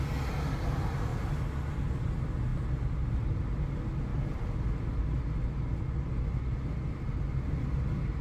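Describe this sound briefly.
A car being driven: a steady low rumble of engine and road noise. It dips for a moment.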